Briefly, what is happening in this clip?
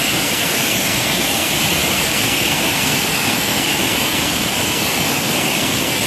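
Waterfall in heavy flow with its white-water stream: a steady, unbroken rush of water pouring over rocks.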